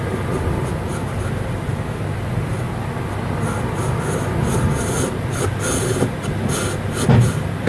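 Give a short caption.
Pencil scratching on sketchbook paper in many short strokes.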